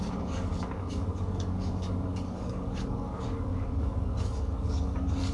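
Soft, scattered scratching and rustling of hands pressing potting soil around a seedling in a small pot, over a low steady hum.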